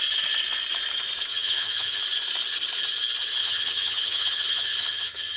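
Tripod deer feeder's battery-powered spinner motor running a test cycle, a steady whine with a dense rattle of feed being flung off the spin plate and scattering. It starts suddenly and cuts off just before the end.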